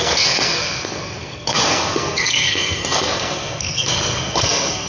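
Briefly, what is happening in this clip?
Badminton rackets striking a shuttlecock in a fast doubles rally.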